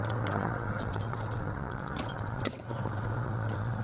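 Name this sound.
skateboard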